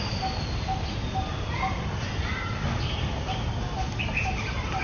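Birds calling in the trees: one repeats a short, even note about twice a second while others give brief chirps, over a low, steady background rumble.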